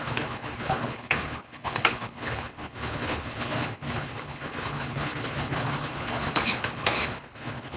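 Metal fork clinking and scraping against a ceramic plate while picking up food, with a few sharp clinks, the loudest about two-thirds of the way through.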